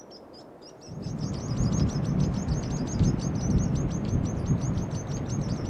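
Thorn-tailed rayadito calling: a rapid, even series of short high chipping notes, about five a second, over a faint steady background noise.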